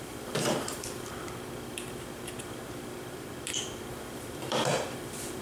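Short plastic clicks and knocks from handling a wheelchair joystick circuit board and plugging its cable connector into the controller. Four separate clicks, the loudest and doubled about four and a half seconds in.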